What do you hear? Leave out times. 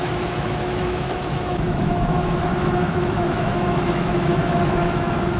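Self-propelled forage harvester running while chopping maize and blowing it into a trailer: a steady machine drone with a constant hum, over a rumble.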